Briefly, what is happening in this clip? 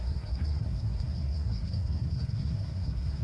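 A steady, high, pulsing insect trill runs without a break over a low rumble.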